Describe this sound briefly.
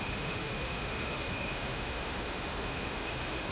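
Outdoor rural ambience.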